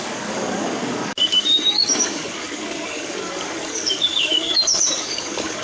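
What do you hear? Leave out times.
Forest birds calling.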